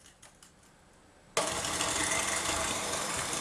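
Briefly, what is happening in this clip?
A few sharp clinks of glass with a brief ring.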